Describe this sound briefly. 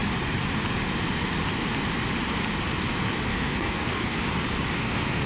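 Turbulent floodwater rushing through a washed-out causeway.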